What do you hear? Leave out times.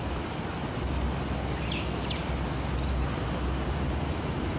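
Forest ambience.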